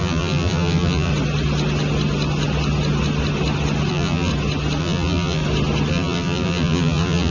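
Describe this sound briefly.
Automatic facial tissue folding machine running: a steady mechanical hum with fast, even clattering from its moving parts.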